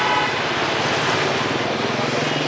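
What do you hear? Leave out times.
Busy street traffic, mostly motorbikes and scooters, running steadily and loudly.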